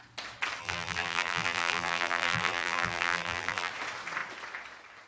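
Audience applauding, starting about half a second in, then dying down and cut off abruptly near the end.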